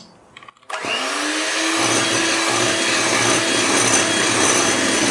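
Electric hand mixer switched on about half a second in, its motor whine rising as it comes up to speed, then running steadily as the beaters whip egg whites with powdered sugar. It is switched off at the very end and begins to wind down.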